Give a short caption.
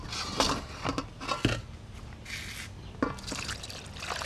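Water sloshing, splashing and dripping in a stainless steel bowl as pieces of cleaned shark are lifted and washed in it by hand, in irregular bursts.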